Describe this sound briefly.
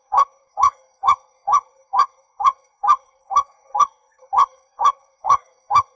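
White-breasted waterhen calling.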